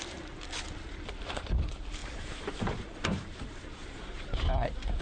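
Hand-held movement noise: footsteps over dry leaves, with a run of thumps and knocks and a low rumble as the camera is carried and someone gets into a car.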